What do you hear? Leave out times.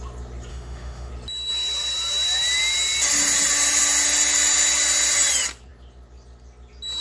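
DeWalt 20V cordless drill running a small twist bit into a wooden board in two runs.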